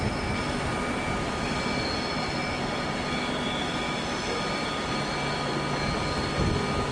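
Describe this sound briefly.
Class 390 Pendolino electric trains running slowly over curved pointwork, wheels squealing on the curves.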